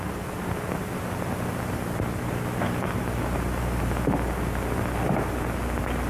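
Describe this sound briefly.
Steady low hum and faint scattered crackle of an old film soundtrack.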